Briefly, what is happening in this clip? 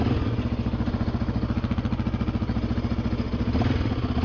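Yamaha Raptor 700 ATV's single-cylinder engine running under way.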